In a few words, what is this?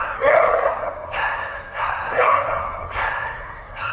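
dog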